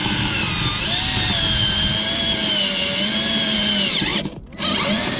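Cordless drill with a twist bit boring a hole through a plastic kayak deck: the motor whines steadily, its pitch wavering slightly, for about four seconds, then drops and gives a brief second run before stopping near the end.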